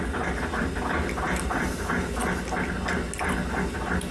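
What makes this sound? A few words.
ticking device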